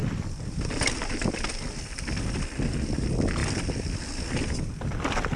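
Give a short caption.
Mountain bike ridden down a dirt forest trail.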